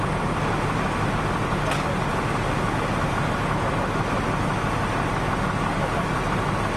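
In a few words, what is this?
engine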